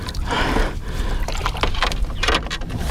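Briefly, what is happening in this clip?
A fishing kayak being pushed with a pole to free it after it stuck on an oyster bed: water sloshing and splashing around the hull, with repeated knocks and scrapes from the pole and the boat.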